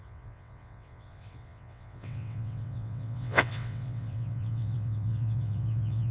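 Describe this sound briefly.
Golf clubs striking balls: five sharp, separate hits spread out, the first a driver off the tee and one a shot out of a sand bunker.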